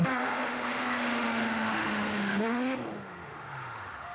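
Rally car engine held at high revs with a loud rushing noise over it while the car is off the road in bushes; the engine note climbs near the three-second mark. Then the sound drops to a quieter rally car engine.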